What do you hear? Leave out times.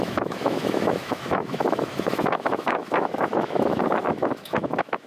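Wind buffeting the phone's microphone in uneven gusts, a loud rumbling rush that rises and falls irregularly.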